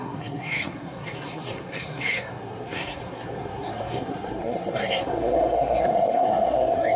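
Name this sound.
macaque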